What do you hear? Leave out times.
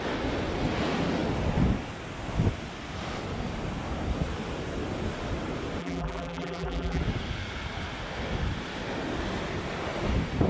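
Ocean surf breaking against a rocky shoreline and washing back in foam, with wind buffeting the microphone in gusts.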